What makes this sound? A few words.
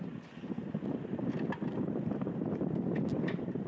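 wind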